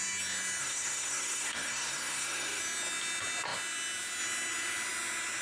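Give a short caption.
Delanie electric nail drill (e-file) handpiece running steadily at 35,000 RPM with a bit fitted: a loud, steady, high whine.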